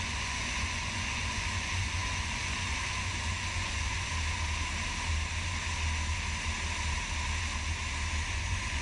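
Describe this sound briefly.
Sonex light aircraft's engine and propeller droning steadily, heard from under the wing with wind rushing over the camera, on approach to land.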